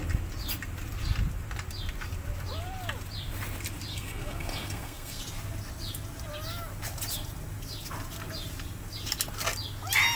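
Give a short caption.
Small birds chirping over and over in the background above a steady low hum.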